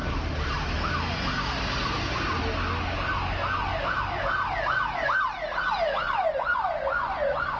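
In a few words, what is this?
siren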